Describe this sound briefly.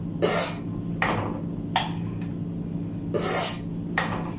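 Metal ladle scraping and clinking against a stainless steel pot and the rim of a glass jar as thick strawberry jam is spooned into the jar.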